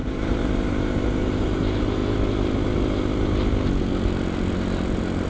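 Kawasaki KLX 250's single-cylinder four-stroke engine running under way, jumping sharply louder just after the start and then holding a steady note, with a brief dip and recovery in pitch about four seconds in.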